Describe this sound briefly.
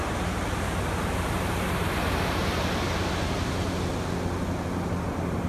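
Ocean surf breaking and washing up a sandy beach.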